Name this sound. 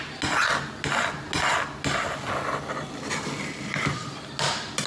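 spatula scraping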